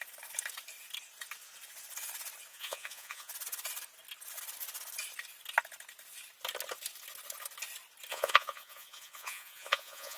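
Paintbrush strokes applying runny PVA-and-water sealer to a ceiling: irregular, scratchy swishes of the bristles with a few small clicks between them.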